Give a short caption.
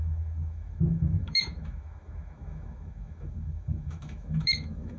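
Pyronix alarm keypad giving a short, high beep at each key press: about ten beeps at uneven intervals.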